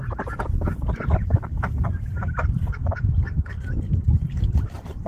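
Domestic ducks splashing and dabbling in a shallow plastic pond: frequent short splashes and water sloshing, with a few brief quacks.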